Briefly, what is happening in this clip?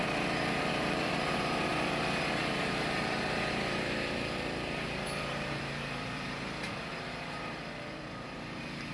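Honda EX1000 1000-watt portable generator's small engine running steadily under load, powering a battery charger and shop lights.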